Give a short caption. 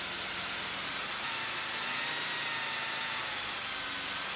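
Stock VW Vanagon 2.1 L water-cooled flat-four (Wasserboxer) engine running at a steady idle.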